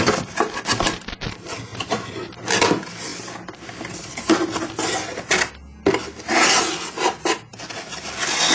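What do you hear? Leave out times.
Cardboard packaging being handled, with scattered short knocks, scrapes and rustles.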